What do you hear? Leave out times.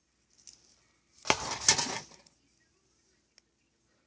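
Aluminium foil crinkling as it is handled: a few soft crinkles.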